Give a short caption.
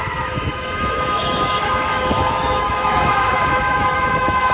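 Several car horns sounding at once in long, overlapping blasts, over a rough low rumble.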